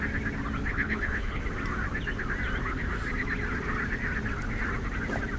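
A dense, continuous chorus of short, rapid animal calls, with a few brief higher bird chirps over it.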